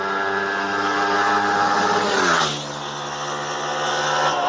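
A motorcycle engine passing at speed. The engine note grows louder, then drops in pitch with a brief rush as it goes by, about two and a half seconds in, and carries on at a lower steady note.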